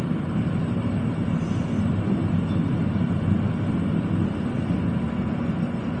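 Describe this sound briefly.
Passenger train running along the track, heard from inside a car: a steady low rumble of wheels on rails.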